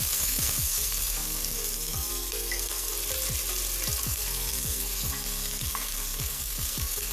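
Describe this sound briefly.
Chopped onion hitting hot vegetable oil in a stainless steel pot, sizzling loudly at once.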